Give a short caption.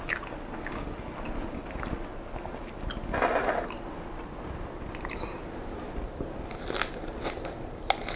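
Close-miked chewing of a mouthful of fried rice: wet mouth clicks and soft crunches.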